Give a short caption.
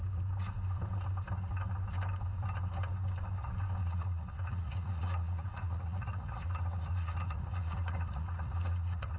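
Steady low machinery hum and rumble heard underwater through the camera housing on a scallop survey dredge under tow, typical of the towing vessel's engine and propeller noise carried through the water, with faint scattered ticks.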